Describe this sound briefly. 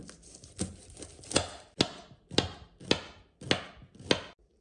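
A chef's knife cutting vegetables on a wooden cutting board: irregular knocks of the blade on the board as a spring onion and green beans are sliced.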